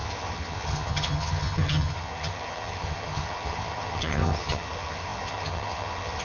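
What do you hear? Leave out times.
Scattered clicks and knocks of small hand tools working on plastic RC-truck suspension parts.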